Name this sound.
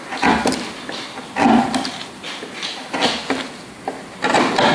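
carving chisel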